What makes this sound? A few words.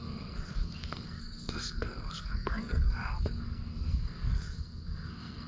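woodland ambience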